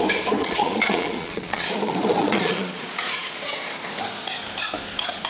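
Metal spatula scraping and tapping against a wok as fried rice is stir-fried, with a light sizzle from the pan; many quick, irregular scrapes.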